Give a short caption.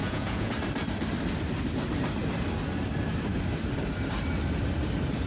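Freight train's cars rolling past at close range: a loud, steady rumble with the wheels clacking over the rail joints.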